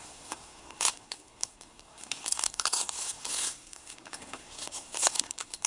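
Foil wrapper of a 2015 Topps WWE Undisputed trading-card pack being torn open and crinkled: a run of sharp crackling rustles that thickens in the middle and again near the end.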